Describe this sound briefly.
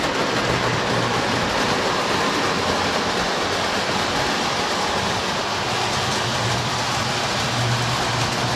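Lionel toy train running on its track.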